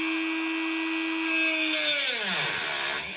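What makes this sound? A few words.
rotary tool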